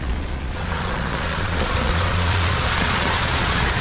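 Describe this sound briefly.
A 4x4 pickup driving on a rough mountain track: steady engine hum under tyre and road noise.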